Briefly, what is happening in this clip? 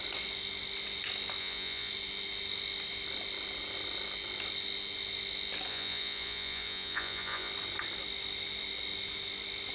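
Steady chorus of frogs calling.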